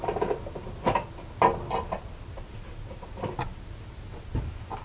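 Drill bits being handled and sorted: a series of sharp clicks and knocks at irregular intervals, with a faint pitched sound near the start.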